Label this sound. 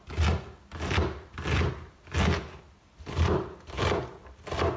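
knife chopping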